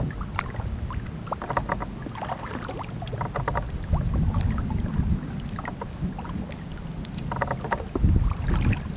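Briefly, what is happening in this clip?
A double-bladed kayak paddle dipping and pulling through lake water, stroke after stroke, over a steady low wind rumble on the microphone, with scattered short clicks and ticks.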